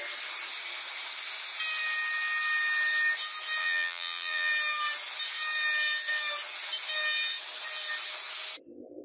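Electric plunge router starting up, its pitch rising briefly as the motor comes up to speed, then running steadily with a high hiss while the bit cuts into the wood. It cuts off suddenly near the end.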